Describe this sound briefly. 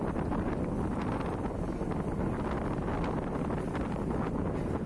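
Wind buffeting the microphone over the steady running rumble of a Mumbai suburban electric local train, heard from its open doorway while the train moves.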